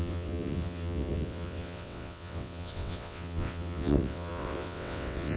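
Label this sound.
car engine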